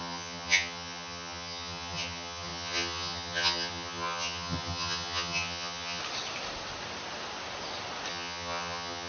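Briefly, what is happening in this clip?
Small wire cutters and wire leads being handled while the potentiometer's wires are worked one at a time: scattered sharp clicks and snips.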